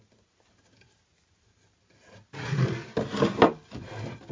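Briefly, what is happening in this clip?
Hand sawing and handling of wood on a workbench, in short separate stints.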